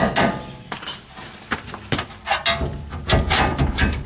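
Socket ratchet clicking as a bolt is backed out of the top of a car's rear hub, then scattered metal clinks and a dull knock a little over three seconds in as the bolt comes free and the hub is moved.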